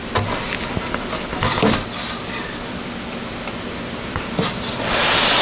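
Handling noise inside an open desktop computer case: a few scattered light clicks and knocks over a steady hiss, then a rustle that swells near the end.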